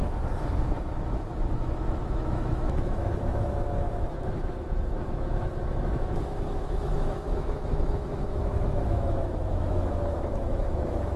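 Honda Hornet 160R motorcycle's single-cylinder engine running steadily while riding at an even speed, its pitch drifting only slightly. Heavy low wind rumble on the microphone runs under it.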